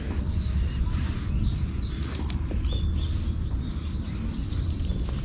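Small birds chirping now and then over a steady low rumble.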